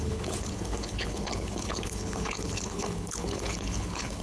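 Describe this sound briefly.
Close-miked chewing of a boiled pelmeni dumpling stewed in cream, with many small mouth clicks and smacks at an irregular pace.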